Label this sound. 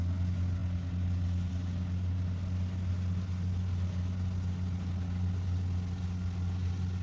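combine harvester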